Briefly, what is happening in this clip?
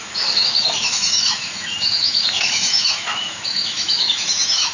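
Birds chirping and calling in a marsh in many quick short notes.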